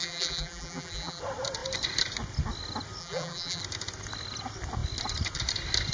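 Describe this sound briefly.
Domestic ducks dabbling and foraging with their bills in mud and shallow water, a soft irregular low pattering and rustling.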